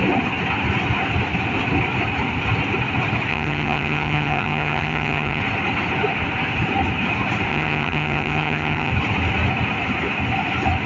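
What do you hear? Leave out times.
Mobile corn sheller running steadily under load, its diesel engine and threshing drum working as whole unhusked corn ears are fed through it.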